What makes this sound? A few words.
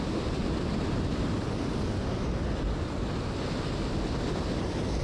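ocean surf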